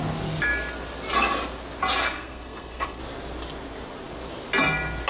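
A utensil stirring chicken gizzards in tomato sauce in a pot, with a faint sizzle from the pan. About half a dozen sharp clinks and scrapes of the utensil against the pot come at uneven intervals, a couple of them ringing briefly.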